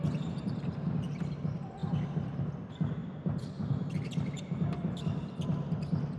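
Basketball being dribbled and played on a hardwood court: a run of sharp, irregular bounces and impacts over steady low background noise in the arena.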